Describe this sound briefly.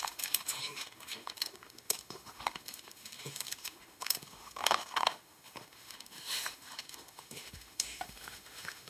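Miniature schnauzer eating fast from a metal bowl: a quick, irregular run of chewing and crunching clicks as it bolts its food.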